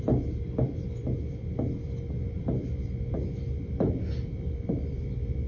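Pen writing numbers on a whiteboard screen: a run of short faint taps and scratches of the tip, about two a second, with one louder tap about four seconds in.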